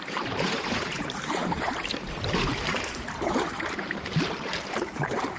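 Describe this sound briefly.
Kayak paddle strokes: the blades dipping and splashing in the water.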